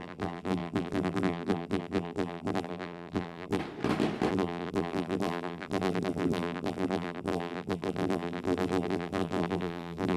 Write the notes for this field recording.
Firecrackers and fireworks, Zoom H2n MS +XY